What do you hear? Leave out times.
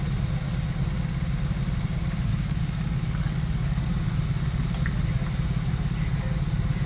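Heavy-haulage truck diesel engines running in a low, steady drone as a long multi-axle abnormal-load trailer moves past.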